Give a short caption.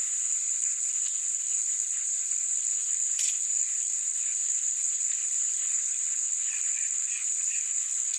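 A steady, high-pitched chorus of insects trilling without a break.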